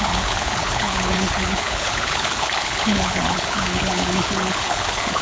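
Runoff from snowmelt and heavy rain flowing swiftly in a shallow sheet under a wire fence: a steady, even sound of running water.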